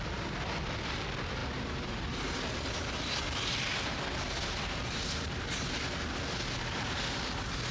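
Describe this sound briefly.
Space Shuttle Main Engine (RS-25, liquid hydrogen and oxygen) firing at full run on a ground test stand: a steady, loud rocket roar with a dense crackle running through it.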